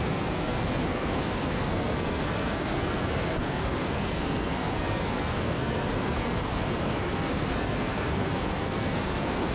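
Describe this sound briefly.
Steady, even static hiss from an analog video receiver picking up no signal, the noise that comes with a screen full of snow.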